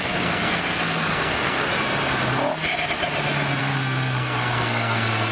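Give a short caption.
A 2014 MINI Cooper S's turbocharged 2.0-litre four-cylinder engine running hard through a track lap.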